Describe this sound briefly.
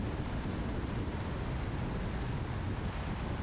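Steady road noise of a car at highway speed on wet pavement: tyre hiss and wind noise with a heavy low rumble, unchanging throughout.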